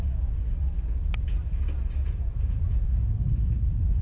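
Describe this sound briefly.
Outdoor ambience at a baseball game.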